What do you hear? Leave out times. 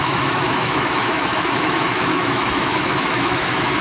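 Steady, even hiss with a faint low hum from a gas stove burner under a pot of tom yum soup simmering.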